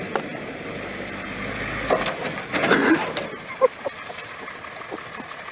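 A truck's engine running as the truck drives across snow, over a steady background of noise, with a few brief, sharper sounds about halfway through.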